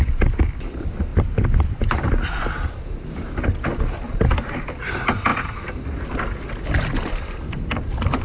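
Wind buffeting the microphone, with a run of short knocks and thumps against the kayak's hull and hatch as a large Spanish mackerel is handled and stowed.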